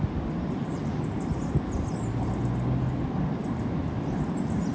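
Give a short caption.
Tropical coastal jungle ambience: a steady low rush.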